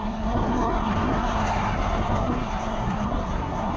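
Tractor engine running steadily while driving over the field: an even, unbroken drone with a faint low hum under it.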